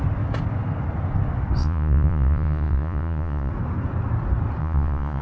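Steady low rumble of distant city traffic, with two faint clicks about half a second and two seconds in.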